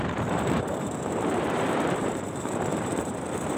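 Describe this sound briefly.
Wind buffeting the microphone of a phone carried on a moving ride: a loud, even rushing noise that surges and eases.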